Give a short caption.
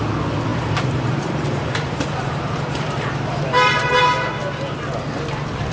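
City street traffic with a steady low engine rumble.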